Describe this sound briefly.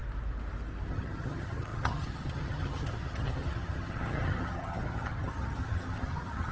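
Street traffic.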